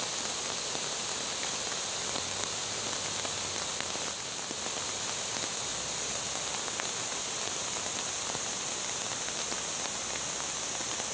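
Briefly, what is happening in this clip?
Water rushing steadily over small cascades, a continuous hiss without a break.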